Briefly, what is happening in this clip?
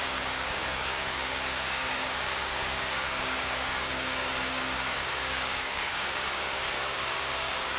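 Corded hammer drill boring into a concrete ceiling, a continuous loud drilling noise.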